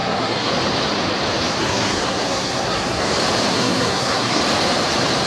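Very heavy thunderstorm rain, perhaps with hail, falling on the roof, heard from inside the building as a loud, dense, steady hiss.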